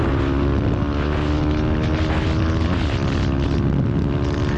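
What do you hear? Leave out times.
KTM Duke 390's single-cylinder engine running at high revs under hard acceleration from about 96 to 133 km/h.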